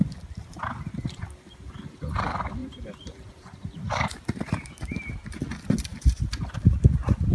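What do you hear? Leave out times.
Horses' hooves thudding on a sand arena as horses canter around the school, the dull hoofbeats swelling in runs as a horse passes close and fading as it moves away.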